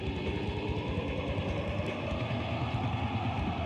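Death metal demo recording: heavily distorted guitars over rapid, dense drumming.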